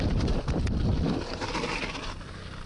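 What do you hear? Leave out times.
Downhill mountain bike descending a rough, rocky trail: tyres grinding over stones and the bike rattling with constant small knocks and clicks, under steady wind buffeting on the camera microphone.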